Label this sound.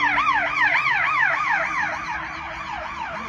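siren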